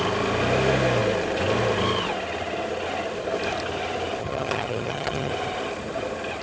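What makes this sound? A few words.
motorcycle engine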